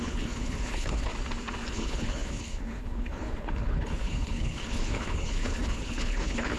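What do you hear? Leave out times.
Mountain bike riding noise on a rough dirt trail: a steady rumble of wind on the microphone and tyres on the ground, with frequent rattles and knocks from the bike over bumps.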